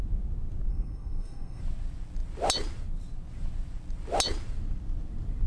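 A driver striking a golf ball off the tee twice, sharp metallic pings about a second and a half apart, each ringing briefly, over steady wind rumble on the microphone.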